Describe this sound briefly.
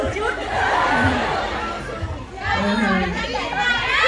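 Several voices talking at once in overlapping chatter, with no single clear speaker.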